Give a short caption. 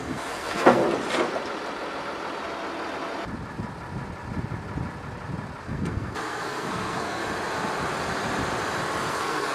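Diesel engines of heavy earthmoving machines, a CAT 938G wheel loader and a dump truck, running.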